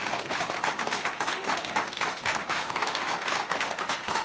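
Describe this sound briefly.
A small group of people applauding, many hands clapping densely and without a break.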